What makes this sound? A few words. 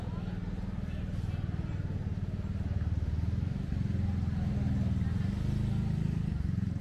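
motorcycle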